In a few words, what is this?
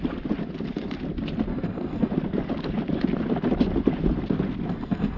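wind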